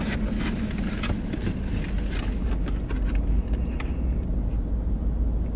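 Steady low rumble of a car idling, heard from inside the cabin, with faint scattered clicks and rustles of food containers being handled.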